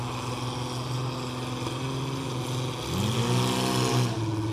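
Engines of modified compact demolition derby cars running, with a steady hum. About three seconds in, one engine revs up, its pitch rising, then eases back down about a second later.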